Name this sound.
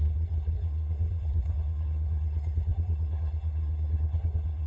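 train horn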